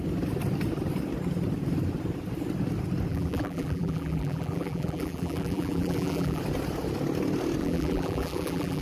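Wooden roller coaster train running along its wooden track, heard from on board: a steady low rumble and rattle with scattered clacks.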